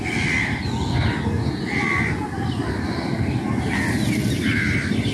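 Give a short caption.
Crows calling.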